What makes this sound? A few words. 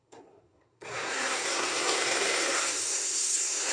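chop saw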